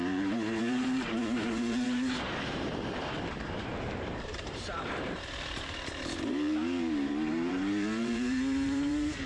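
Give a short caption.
Husqvarna TE 300 Pro two-stroke enduro engine under hard acceleration, its pitch sweeping up and holding high in four bursts of throttle.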